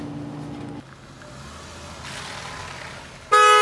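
A car horn gives one short, loud toot near the end.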